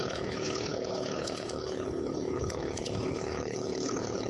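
Small boat engine running steadily at an even pace, with scattered light clicks and knocks.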